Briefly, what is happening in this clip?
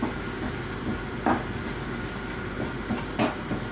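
Wooden spoon stirring fried onions and eggs in a nonstick frying pan.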